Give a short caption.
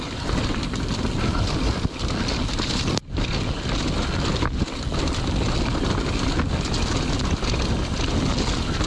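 Steady rushing wind noise on a rain-soaked microphone muff, mixed with a mountain bike rattling down a rocky, wet track at speed.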